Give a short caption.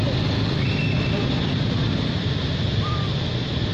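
Steady outdoor background rumble and hiss.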